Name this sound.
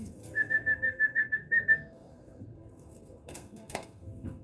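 whistle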